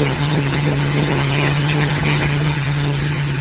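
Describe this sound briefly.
Caramel sauce of melted sugar and butter bubbling in a pan as cream is poured in and stirred with a wooden spoon, over a steady low hum.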